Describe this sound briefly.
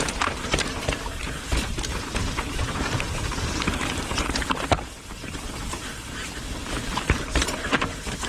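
Mountain bike riding fast down a dirt trail: tyres rolling over dirt and roots with the chain and frame rattling in many quick clacks, over a steady low wind rumble on the camera microphone.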